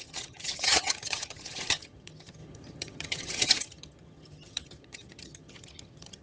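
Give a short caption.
Foil wrappers of trading card packs being torn open and crinkled by hand. Three spells of crackling and ripping, separated by short pauses.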